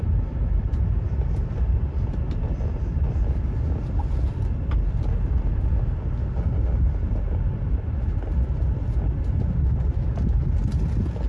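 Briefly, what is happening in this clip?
2008 Chevrolet Avalanche pickup driving slowly, heard from inside the cab.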